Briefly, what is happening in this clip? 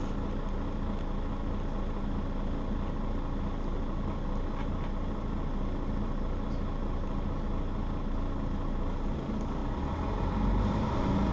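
Mercedes-Benz Citaro city bus engine running with a steady low rumble.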